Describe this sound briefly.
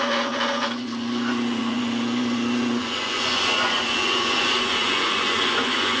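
Band saw fitted with a half-inch Wood Slicer blade resawing a slab off a rosewood block: a steady motor hum under the broad noise of the blade cutting.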